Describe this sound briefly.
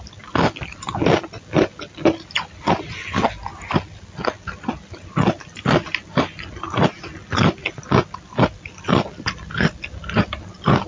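Close-up chewing of a hand-fed mouthful of rice with sambal goreng pete (stink beans) and raw vegetables.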